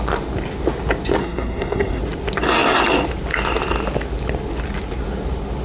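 Close-up mouth sounds of a strawberry dipped in crisp blue-coloured white chocolate: scattered crunchy bites and chewing clicks. A little over two and a half seconds in comes a short hiss of whipped cream sprayed from an aerosol can, trailing off about a second later.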